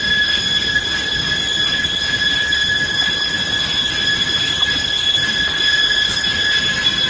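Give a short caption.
Steady high-pitched insect drone, typical of cicadas in tropical forest.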